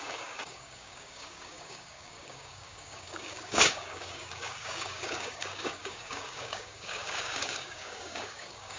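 Water splashing and trickling, with one loud, sudden sound about four seconds in.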